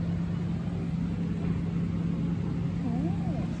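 Steady low mechanical hum with a constant background hiss, stopping abruptly at the very end.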